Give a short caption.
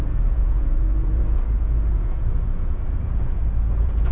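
City bus riding along, heard from inside the passenger cabin: a steady low engine and road rumble.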